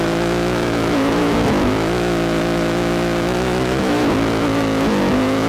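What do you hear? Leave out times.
Off-road racing dirt bike engine heard from the rider's helmet camera. It revs up and drops back again and again.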